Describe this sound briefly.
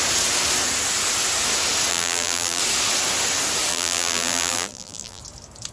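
A hose spray rinsing car-wash suds off a pickup truck's door panel.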